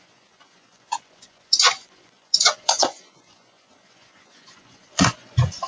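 Computer mouse clicking: a handful of faint, scattered clicks, with a slightly louder knock about a second before the end.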